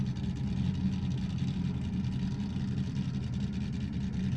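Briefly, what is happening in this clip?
Drag boat's exposed inboard engine running at a steady, unchanging speed while the boat is underway, kept easy during its break-in period.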